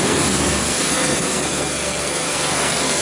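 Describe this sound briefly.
Pressure-washer wand spraying water onto a car's bodywork, a steady hiss.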